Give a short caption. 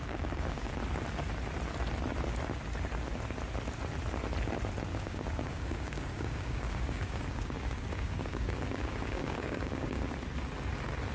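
Steady rain falling, a dense patter of many small raindrop taps.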